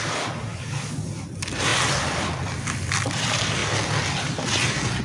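Hands stirring and sifting dry, dusty crumbled clay grit in a basin: a gritty rushing hiss that swells and fades about four times.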